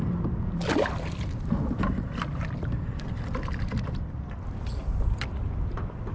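Scattered light clicks and knocks of handling on a kayak, with one louder brief burst about half a second in, over steady low wind and water noise.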